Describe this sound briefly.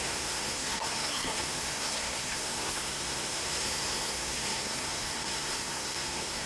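Drumstick pods being cut on a boti blade.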